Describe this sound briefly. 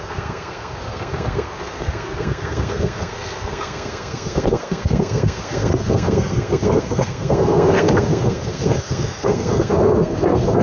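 Wind buffeting the microphone over open, choppy water.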